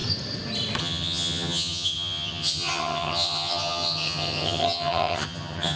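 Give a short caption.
Live pickup-style basketball game in a gymnasium: a basketball bouncing on a hardwood floor, sneakers squeaking in many short, high-pitched chirps, and players' voices, all echoing in the large hall.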